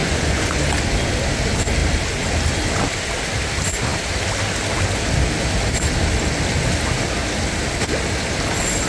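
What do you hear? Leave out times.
Steady outdoor background noise: a low rumble under an even hiss, with a few faint high clicks scattered through.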